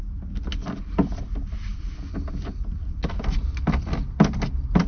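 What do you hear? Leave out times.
Battery cables and their metal ring terminals clicking and knocking as they are handled and fitted onto a LiFePO4 battery's terminal posts and bolted down with a screwdriver. The taps come irregularly over a steady low hum.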